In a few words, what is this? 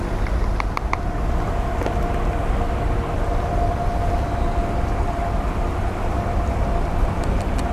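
plastic container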